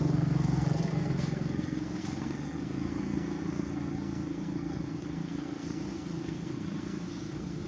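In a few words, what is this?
vehicle engine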